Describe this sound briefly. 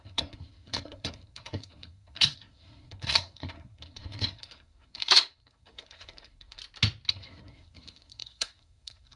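Hard plastic toy-robot parts being handled and fitted together: scattered sharp clicks and clacks.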